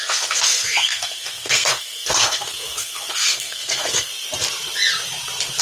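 Hands working at a cardboard printer box to open it: scattered scrapes, taps and rustles of cardboard and packing, in short irregular bursts.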